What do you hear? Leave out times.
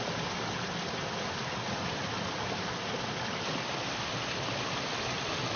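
Stream water rushing steadily, a loud even wash of running water.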